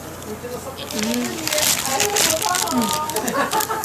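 Indistinct talking, with short crinkling of the paper wrapper around the burger about two seconds in.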